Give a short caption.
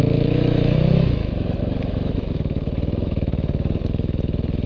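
Dirt bike engine running under riding, revving up and down repeatedly with some clatter.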